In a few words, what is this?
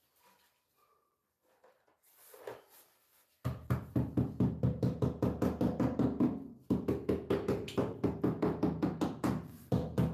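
rubber mallet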